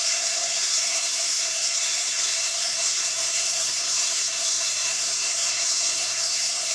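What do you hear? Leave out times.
Bandsaw running and ripping a Newfoundland juniper (larch) log, a steady motor drone with the hiss of the blade in the wood.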